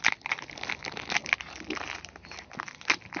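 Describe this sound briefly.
Foil wrapper of a Pokémon XY Flashfire booster pack crinkling and crackling in the hands as it is torn open, a quick irregular run of crackles.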